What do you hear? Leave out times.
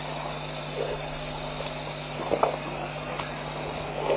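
Insect chorus.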